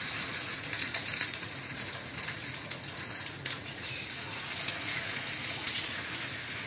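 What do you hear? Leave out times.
Eggs sizzling in hot oil on a tawa griddle: a steady frying hiss with scattered sharp crackles.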